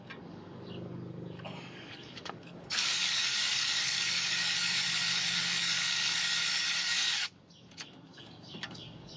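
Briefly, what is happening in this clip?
Small metallic clicks and rattles of tools being fitted.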